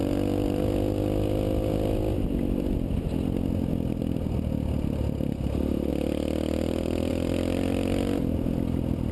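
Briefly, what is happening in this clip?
Suzuki DR-Z125L dirt bike's small four-stroke single-cylinder engine idling steadily.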